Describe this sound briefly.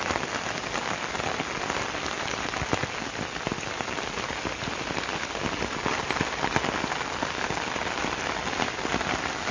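Steady rain falling on garden leaves and grass: a dense, even patter of many small droplet ticks.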